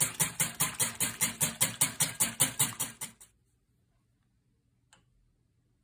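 Wire whisk beating an egg in a ceramic bowl, the wires clicking against the bowl in a fast even rhythm of about five or six strokes a second. It stops abruptly a little before halfway, followed by one faint tap.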